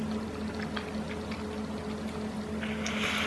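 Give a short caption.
Ramen broth slurped from a ceramic soup spoon.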